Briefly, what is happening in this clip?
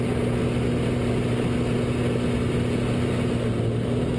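Extra 300's six-cylinder Lycoming engine and propeller running steadily in flight, a constant low drone heard from inside the cockpit canopy along with rushing air.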